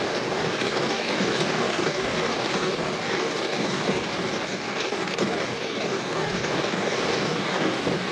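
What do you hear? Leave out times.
Steady rain falling during a severe thunderstorm, a dense even hiss of drops on surfaces.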